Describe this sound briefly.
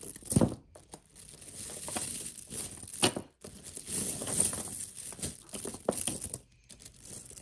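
Wrapping material crinkling and rustling as it is handled to unwrap the next piece of jewelry, with a few sharper clicks and knocks.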